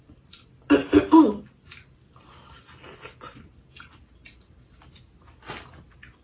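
Eating sounds: soft chewing and small wet mouth clicks from a mouthful of sauce-coated seafood boil, with one short, loud vocal burst in three quick pulses about half a second in, cough-like.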